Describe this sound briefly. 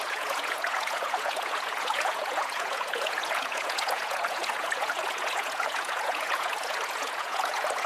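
Shallow forest stream flowing and babbling over rocks and stones: a steady, bright rush of water with little low rumble.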